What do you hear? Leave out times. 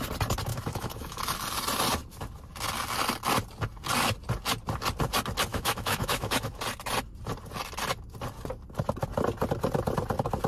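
Hands rummaging through a bag: rapid, continuous scratching and rustling with many sharp clicks, pausing briefly a few times.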